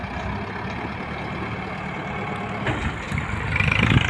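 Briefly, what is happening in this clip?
Heavy diesel dump truck engine running.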